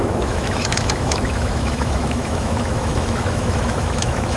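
Meltwater trickling through a crack in thawing snow and ice: a soft, even running-water noise with a few faint ticks.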